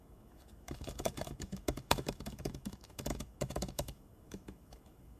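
Typing on a computer keyboard: a run of quick key clicks that starts about half a second in and thins out to a few single taps near the end.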